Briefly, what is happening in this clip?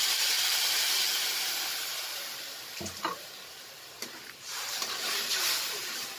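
Water sizzling and hissing in a hot wok of sautéed tomatoes and onions.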